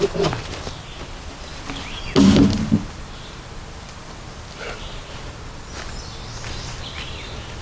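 A long pine log dropped into place, landing with one heavy thud about two seconds in. Faint footsteps on leaf litter around it.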